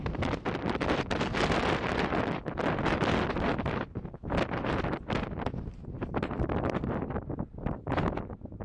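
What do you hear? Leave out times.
Strong wind buffeting the camera's microphone, a loud gusty noise that rises and falls from moment to moment.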